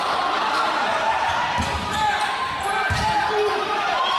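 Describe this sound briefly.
Basketball being dribbled on a hardwood gym court, with repeated ball bounces amid shouting from players and spectators, all echoing in the hall.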